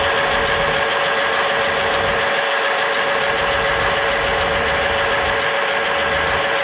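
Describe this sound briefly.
Model train running on a layout: the steady whir of the locomotive's small electric motor and the wagons' wheels rolling on the rails.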